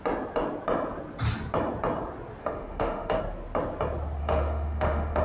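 Handwriting on a board: a faint run of short taps and scratches, about three a second, as a word is written stroke by stroke.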